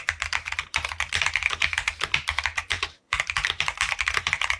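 Keychron Q2 Pro 65% mechanical keyboard with an all-metal body, typed on fast with both hands on its stock, out-of-the-box switches. A quick clatter of keystrokes, broken by two short pauses, about a second in and just past three seconds.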